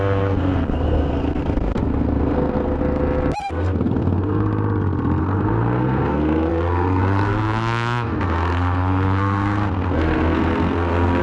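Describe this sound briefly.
Motorcycle engine running under way. Its pitch falls.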